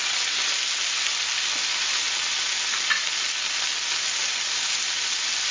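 Beef chuck and short ribs sizzling steadily as they sear on a hot plancha on an oiled cooking sheet, being crisped and browned. A single brief tick a little past halfway.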